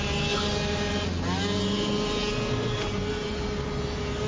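Moped engine held at high revs while the rider wheelies, heard from inside the following car together with that car's engine and road noise. It runs as one steady high note, dips briefly about one and a half seconds in, then climbs straight back.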